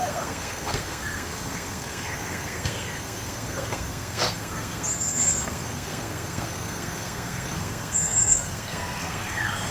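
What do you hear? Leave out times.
Morning ambience of birds chirping and calling here and there, over a steady thin high tone and a faint low hum.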